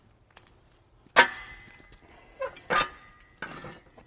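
Steel parts of a heavy-duty sprayer jack clanking as a bottle jack is set in and a pin is moved. One sharp metal clank about one and a half seconds in rings on briefly, then three lighter knocks follow.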